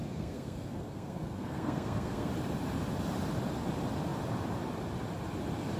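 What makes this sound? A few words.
ocean waves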